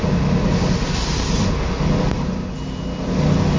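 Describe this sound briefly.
Interior of an Ikarus 127V city bus under way.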